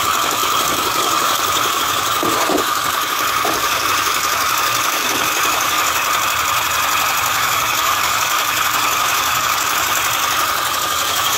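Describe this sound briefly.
Robert Fulton Line toy vertical oscillating steam engine, fired by a can of Sterno, running steadily with a faint light mechanical clatter.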